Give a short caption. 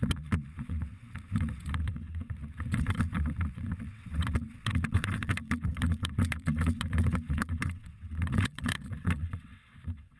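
Downhill mountain bike ridden fast over a rocky gravel trail: a constant low rumble with rapid rattling and knocking of the tyres and bike over stones, plus wind buffeting the camera's microphone.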